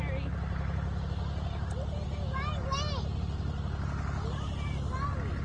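A loud, steady low rumble with faint voices behind it, cutting off abruptly near the end.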